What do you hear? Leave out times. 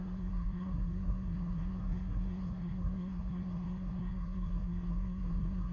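Box truck engine idling steadily while it warms up, a loud, even low hum heard inside the cab.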